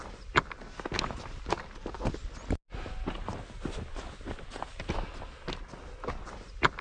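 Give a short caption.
Hiker's footsteps walking steadily up a mountain trail.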